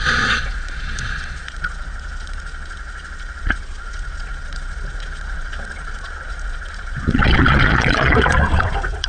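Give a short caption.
Scuba diver breathing through a regulator underwater.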